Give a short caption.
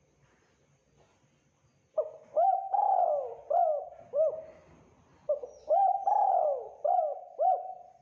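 Spotted dove cooing in five phrases.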